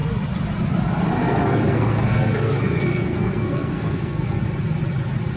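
A steady low engine hum, like a motor vehicle running.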